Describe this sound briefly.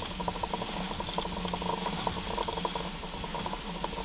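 Underwater ambience beside a boat's hull picked up by a submerged camera.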